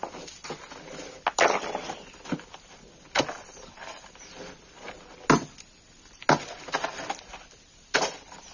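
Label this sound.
hammer on stone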